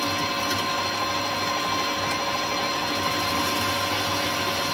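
Metal lathe running steadily, its chuck turning with a steady whine of several tones, while a tool takes a facing cut across the end of a tough steel bar.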